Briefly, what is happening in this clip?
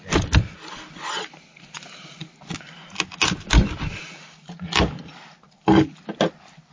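Knife slicing through spit-roasted pork and its crackling on a wooden cutting board.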